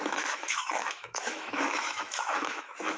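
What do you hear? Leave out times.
Close-miked crunching and chewing of reshaped ice coated in matcha and milk powder.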